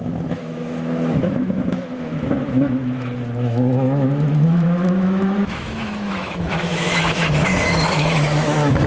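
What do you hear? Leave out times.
Škoda Fabia Rally2 rally car's turbocharged four-cylinder engine driven flat out on a forest stage, revs climbing and dropping sharply through quick gear changes in several short passes. Loose gravel and grit hiss and spray from the tyres as the car slides through the bends.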